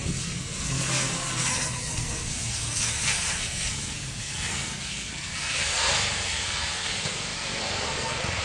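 Airbus (CASA) C-295 military transport's twin Pratt & Whitney PW127 turboprops and propellers running with a steady low hum as it lands and rolls out on the runway. Wind rushes on the microphone over it, swelling and fading.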